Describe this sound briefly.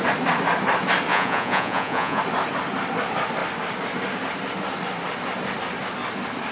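Steam locomotive working.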